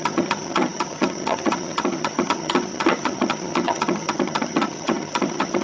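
Percussive backing track: a steady rhythm of low knocks about three a second under quicker clicks, with a thin high tone held throughout.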